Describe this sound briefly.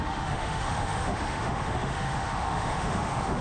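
Steady wind and road noise from riding at about 22 mph in a pack of road bikes: air rushing over the bike-mounted camera's microphone, along with tyre hum on the asphalt.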